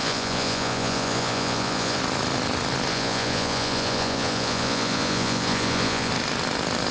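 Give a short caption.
Pneumatic jackhammer breaking pavement, running steadily and loudly.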